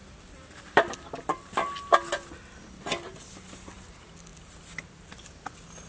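Fowl clucking: a handful of short calls in quick succession, from about a second and a half to nearly three and a half seconds in.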